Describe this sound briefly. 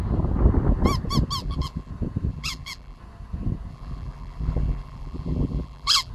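Rubber chicken squeaky dog toy squeaking in short, high honks as it is squeezed.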